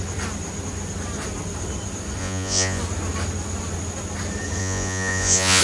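Steady low hum with a thin, constant high-pitched whine, the kind of electrical noise that sits under a close-miked recording, broken only by a couple of faint soft clicks about a half and two and a half seconds in.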